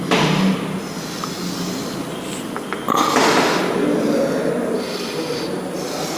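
Chalk drawing on a chalkboard: a short scratchy stroke just after the start and a longer one about three seconds in, over a steady low electrical hum.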